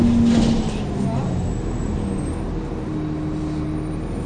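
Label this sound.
bus engine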